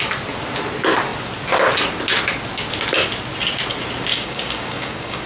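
Cooked crab shell being cracked and picked apart by hand: sharp snaps about one, two and three seconds in, between fainter crackles.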